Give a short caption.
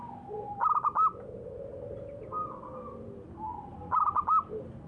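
Zebra dove (perkutut) singing.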